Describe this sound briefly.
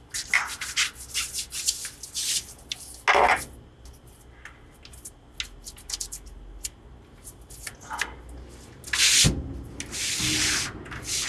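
Cloth wiping dust off a Les Paul-style electric guitar's headstock, neck and body: many short rubbing and scraping strokes with a few knocks from handling.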